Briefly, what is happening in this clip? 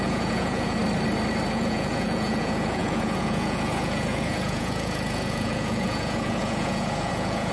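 Groundnut picking machine running, driven through a PTO shaft.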